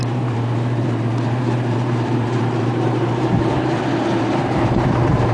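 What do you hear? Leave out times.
A steady low hum over an even hiss, like room ventilation or a camcorder's own running noise.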